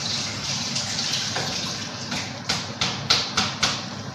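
A covered aluminium stockpot of soup cooking on the stove, giving a steady watery hiss of boiling. A quick run of about six sharp ticks comes about two to four seconds in.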